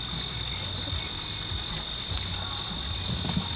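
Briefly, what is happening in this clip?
Outdoor ambience: a steady high-pitched insect drone over a low hum, with faint soft clucking from hens pecking about.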